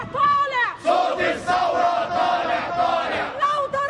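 A woman shouting protest chants in a high, strained voice, holding one long drawn-out call for about two and a half seconds in the middle, with a small crowd of protesters' voices around her.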